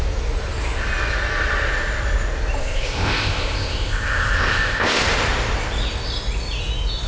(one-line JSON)
{"title": "Park Górnik, Siemianowice Śląskie - metal workshop / factory", "date": "2019-05-22 09:35:00", "description": "at the edge of park Górnik, sounds from a nearby factory or metal workshop\n(Sony PCM D50, DPA4060)", "latitude": "50.31", "longitude": "19.01", "altitude": "286", "timezone": "Europe/Warsaw"}